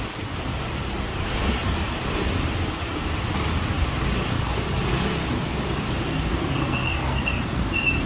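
Steady low outdoor background rumble with no clear single source, and a few short high chirps about six and a half to seven and a half seconds in.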